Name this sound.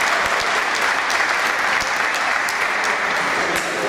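applause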